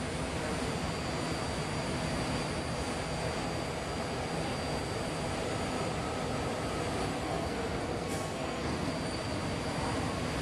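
Steady, loud whir of a BART Fleet of the Future train standing at a station with its doors open, a thin high whine running through it. A brief high click sounds about eight and a half seconds in.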